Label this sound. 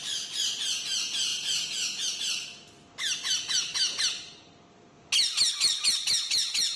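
parakeet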